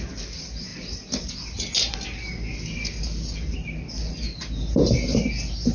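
Chicks cheeping in short high chirps. About five seconds in, a metal kadhai is set down on a clay stove with a dull knock, followed by a couple of lighter knocks.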